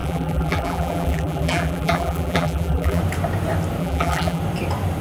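A pot of vegetables cooking in broth spattering and popping: sharp, irregular pops about every half second to a second. A steady low hum runs underneath.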